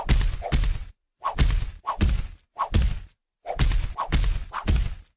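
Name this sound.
cat swatting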